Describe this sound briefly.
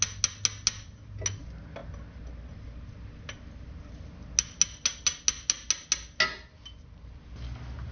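Metal tool tapping on a socket-and-extension used as a seal driver, seating a new axle seal into the manual transmission case.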